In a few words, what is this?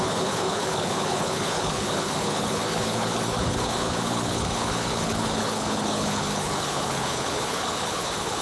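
motor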